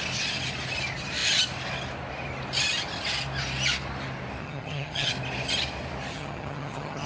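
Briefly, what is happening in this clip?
A large flock of parrots squawking and screeching together, with many harsh calls overlapping without a break.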